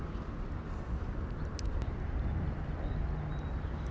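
Wind rumbling on the microphone, with a couple of light clicks about two seconds in.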